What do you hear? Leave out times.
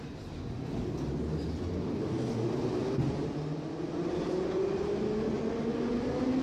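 Soviet Ezh3 metro train pulling away and accelerating: a steady rumble that grows louder.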